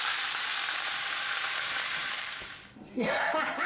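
Raw chicken pieces sizzling as they fry in hot oil in a pan, the sizzle fading out about three seconds in. A person's voice follows near the end.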